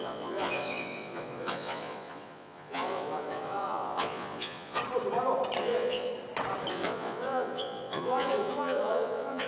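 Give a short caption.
Badminton rackets hitting shuttlecocks over and over in a feeding drill.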